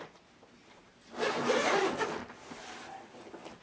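The main-compartment zipper of an LA Police Gear Operator backpack is pulled open in one long draw starting about a second in, followed by fainter rustling of the pack fabric as the compartment folds open.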